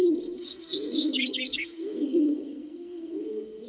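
Doves cooing, a steady run of low, rounded coos. Over them come high, quick bird chirps, busiest between about one and two seconds in.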